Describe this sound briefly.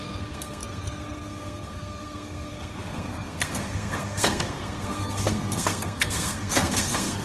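Automatic steel-wire hook-row forming and ball-head welding machines running: a steady hum under frequent sharp metallic clicks and clanks.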